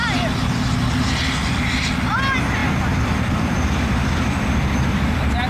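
Children's high-pitched shouts: one falling call at the very start and another about two seconds in, over a steady low rumble.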